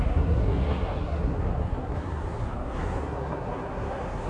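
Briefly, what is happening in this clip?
Rough sea surf breaking steadily on a sandy beach, with wind noise on the microphone underneath.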